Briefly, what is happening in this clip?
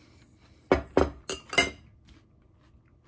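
Metal spoon clinking and scraping against ceramic tableware while eating.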